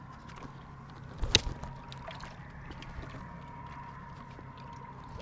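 Lake water sloshing against shoreline rocks under a steady low hum, with one sharp splash about one and a half seconds in as the hooked largemouth bass is pulled out of the shallows.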